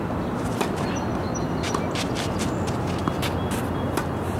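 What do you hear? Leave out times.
Tennis serve.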